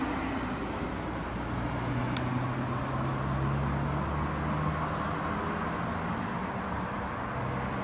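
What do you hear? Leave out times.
Steady rumble of a passenger jet's engines as it approaches.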